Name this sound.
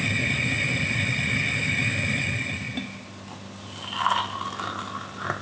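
water pouring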